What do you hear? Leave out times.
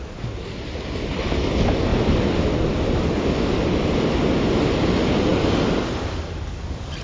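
Ocean surf rushing in over the sand as a steady wash of foam.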